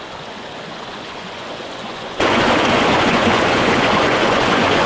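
Mountain stream running over boulders in shallow riffles, a steady rush of water. It is fairly quiet at first, then much louder from about two and a half seconds in.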